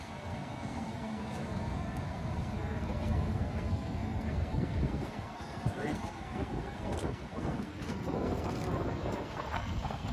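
Parked motor coach's diesel engine idling, a steady low rumble, with one sharp thump near the end.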